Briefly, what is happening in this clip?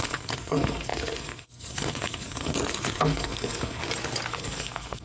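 Blocks of dyed gym chalk being snapped and crushed between the fingers: dense crunching and crackling with many sharp snaps, broken by a few short pauses.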